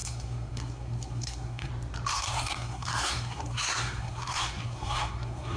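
Crunchy chewing of a fried onion ring, starting about two and a half seconds in with a crisp crunch roughly every three quarters of a second. A steady low hum sits underneath.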